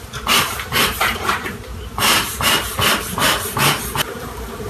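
Honeybees buzzing around a feral colony in an opened shed door. Over them comes a run of short rasping strokes, about four a second, in two runs, then a single knock near the end.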